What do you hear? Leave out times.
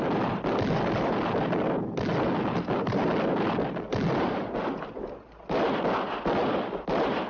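Battle-scene soundtrack: a dense din of gunfire.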